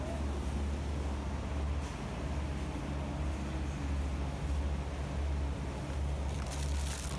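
A steady low mechanical hum with a background of noise and faint voices. Near the end, plastic produce bags crinkle as a hand grabs bagged grapes.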